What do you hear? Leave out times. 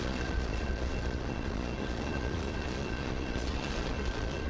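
Horn of a Union Pacific EMD SD59MX freight locomotive sounding in several long blasts with short breaks.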